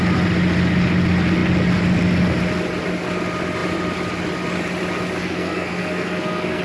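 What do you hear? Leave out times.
A tour boat's engine running with a steady hum.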